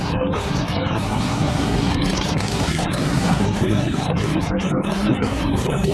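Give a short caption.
A motor running steadily at a construction site, a constant low engine drone without changes in speed.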